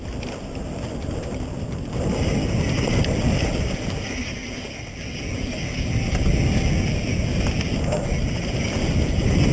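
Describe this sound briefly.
Wind rumbling on a helmet-mounted camera's microphone, together with the tyre and trail noise of a mountain bike descending a dirt singletrack, swelling and easing with speed.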